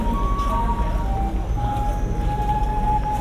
Ostrów Tumski, Wrocław, Poland - (827 BI) Flute, bells, swifts
Recording of walkthrough Ostrów Tumski with a flute player, swarming swifts and some bells.
Recorded supposedly on the Sennheiser Ambeo headset on an iPhone.
województwo dolnośląskie, Polska, 10 July 2021